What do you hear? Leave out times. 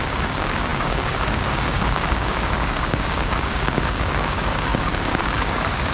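Heavy rain falling on an umbrella overhead: a dense, steady patter of drops.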